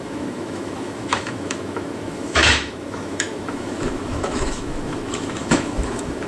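Small clicks and taps of a metal hook and fingers against the clear plastic pegs of a rubber-band bracelet loom as bands are pulled over and hooked. There is a louder knock about two and a half seconds in and a few sharp ticks after it, over a faint steady room hum.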